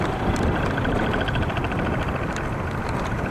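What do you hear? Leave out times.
Wind buffeting the microphone of a bike-mounted action camera while cycling, over the rumble of road traffic, with a few sharp clicks.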